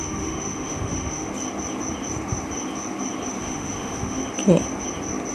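A cricket chirping steadily in the background: a high-pitched pulsed trill repeating about three or four times a second. Beneath it, faint sounds of a pen writing on paper.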